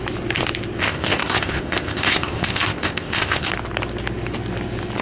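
Product packaging being torn open by hand: irregular crinkling and tearing, with the sharpest crackle a little over two seconds in.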